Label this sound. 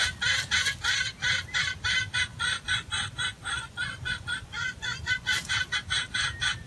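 chicken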